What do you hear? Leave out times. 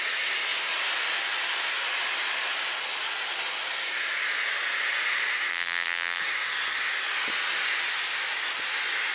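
Angle grinder with a flap disc grinding the edge of a steel plate.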